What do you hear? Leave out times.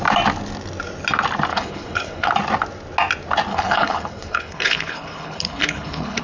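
Kitchen tongs clicking and clattering as pork ribs are picked out of an air fryer basket and set on a plate: an uneven run of light clicks and knocks.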